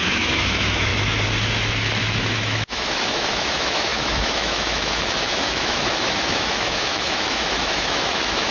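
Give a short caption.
Heavy rain falling on a flooded street, a steady hiss of rain on standing water.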